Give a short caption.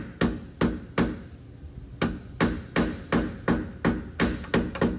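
Hammer tapping a knockdown punch against a 2021 Silverado's aluminum liftgate, working the metal down around a glue-pull tab in paintless dent repair.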